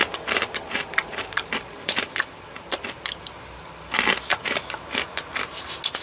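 Close-miked chewing of crunchy fried snacks, fava beans and cracker nuts, as a run of sharp irregular crunches with a brief lull near the middle.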